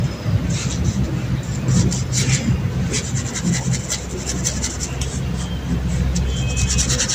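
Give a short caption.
Paintbrush strokes on paper: faint, scratchy rubbing in short repeated strokes.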